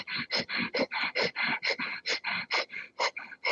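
Kundalini yoga breath of fire: strong, rapid, rhythmic breathing through the nose, about four sharp pumping exhalations a second.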